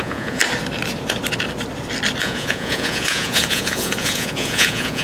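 Long fingernails scratching and picking at a small paperboard box as its end flap is worked open, with a few sharp clicks of the card, the loudest about half a second in.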